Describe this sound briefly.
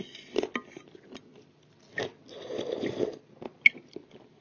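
Close-up crunching and chewing of edible clay.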